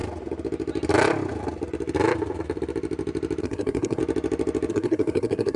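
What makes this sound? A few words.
motorcycle exhaust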